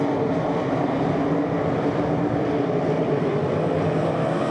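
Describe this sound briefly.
Several dirt-track race cars running at speed, their engines at high revs, with the pitch rising and falling as they go through the turns.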